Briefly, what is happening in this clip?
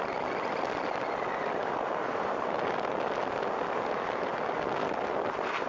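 Mercedes 190E (W201) being driven hard through an autocross course: a steady rush of engine, tyre and wind noise.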